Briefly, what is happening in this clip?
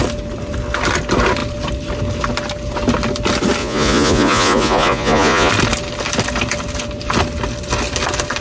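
A small package being opened by hand: irregular crinkling and tearing of its wrapping, with many small clicks and a few sharper snaps.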